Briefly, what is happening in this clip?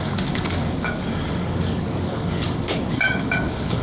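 A small paring knife slicing an onion held in the hand over a bowl: scattered light clicks and cuts, with a few sharp clinks that ring briefly.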